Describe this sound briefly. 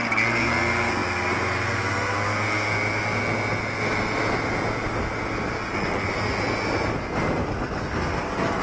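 Yamaha Aerox two-stroke scooter engine running at riding speed.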